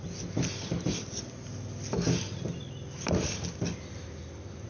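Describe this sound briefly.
Kitchen knife slicing grilled pork neck on a thick round wooden chopping board: a handful of irregular knocks as the blade meets the board.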